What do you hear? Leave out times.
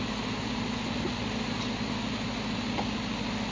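Steady mechanical hum with a hiss over it, broken by a few brief clicks.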